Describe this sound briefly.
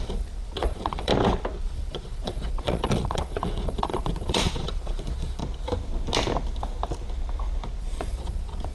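Plastic dashboard trim panel around the headlight switch of a Porsche Boxster 986 being pried off with a plastic trim removal tool: irregular plastic clicks and knocks, with a few sharp snaps as the clips let go.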